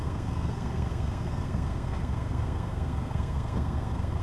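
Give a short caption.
Scania K124 bus's 12-litre straight-six diesel idling steadily while the bus stands still, heard from inside the passenger cabin.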